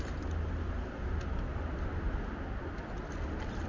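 Steady city traffic and road noise heard from a moving electric bike, with a steady low rumble.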